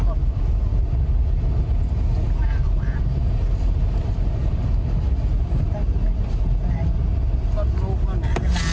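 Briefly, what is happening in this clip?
Steady low rumble of a vehicle driving, heard from inside the cabin: engine and road noise.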